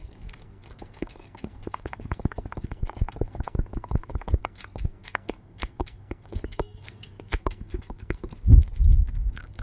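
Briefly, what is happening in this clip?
Scissors snipping rapidly, close to the microphone, as many quick sharp clicks, mixed with hands rustling over the microphone.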